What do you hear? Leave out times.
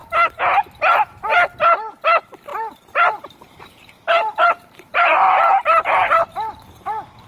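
Beagle pups baying while running a scent trail, in repeated bursts of short barks and longer drawn-out bays with brief gaps between them.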